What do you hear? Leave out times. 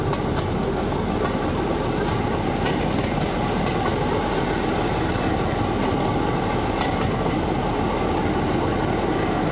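Motorized rail trolley running steadily along narrow-gauge track: an even engine drone mixed with the noise of its wheels rolling on the rails.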